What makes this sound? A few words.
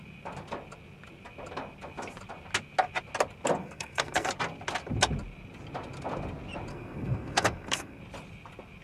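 rain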